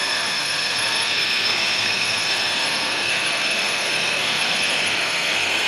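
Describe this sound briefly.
Pet grooming blower dryer running with a steady rushing blow.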